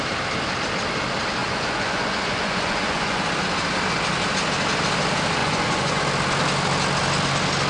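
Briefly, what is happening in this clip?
Farm tractors driving slowly past one after another, their diesel engines running steadily, with tyre noise from the wet road.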